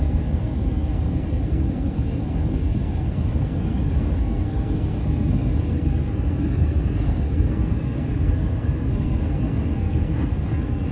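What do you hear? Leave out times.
Jet airliner cabin noise heard from a window seat: a steady, low engine and airflow rumble with a faint whine that drifts slowly in pitch.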